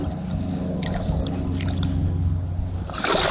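A hooked bass splashing at the water's surface, loud and sudden, starting about three seconds in, after a few faint clicks.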